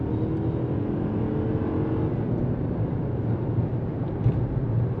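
Steady engine roar with a strong low rumble. A few tones rise slightly over the first two seconds, then fade.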